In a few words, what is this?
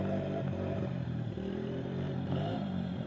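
ATV engine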